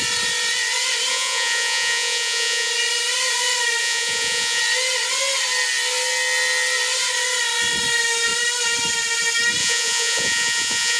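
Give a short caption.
Small coaxial drone's motors and contra-rotating propellers hovering with a steady high whine.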